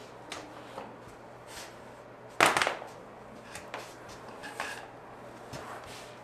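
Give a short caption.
Scattered knocks, clicks and clatters of things being handled, moved and set down while tidying.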